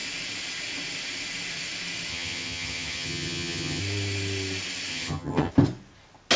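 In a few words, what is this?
hiss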